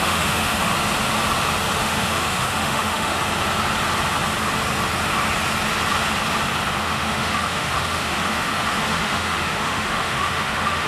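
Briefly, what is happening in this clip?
Claas Lexion 580 combine harvester running while harvesting grain: a steady drone of engine and threshing machinery that slowly grows fainter as the combine drives away.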